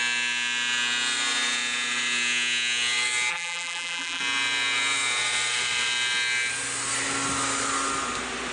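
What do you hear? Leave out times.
Tormach 1100M CNC mill spindle and end mill cutting a circular pocket into a metal plate.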